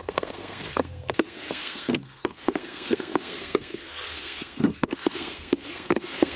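Wooden sticks tapping and scraping on a large aluminium plate as sugar syrup is pulled and folded by hand for soan papdi: irregular sharp clicks and knocks, a dozen or more, over a steady hiss.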